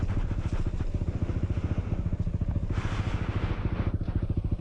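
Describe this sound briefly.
Dirt bike engine running steadily while being ridden along a muddy trail.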